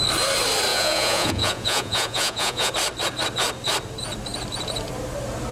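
Cordless power drill driving screws: a high motor whine for about a second and a half, then about ten short trigger bursts at roughly four a second, then a few brief blips.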